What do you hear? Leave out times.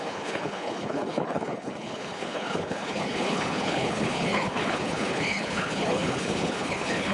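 Container wagons of a long intermodal freight train rolling past, a steady rumble and clatter of wheels on rail.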